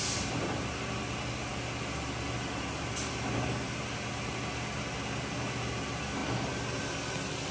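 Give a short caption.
Steady hum of a vertical machining center and shop machinery running, with several steady tones.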